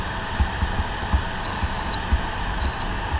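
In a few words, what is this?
stylus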